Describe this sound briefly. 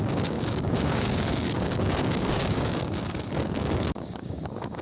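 Strong wind buffeting the microphone over rough, whitecapped sea.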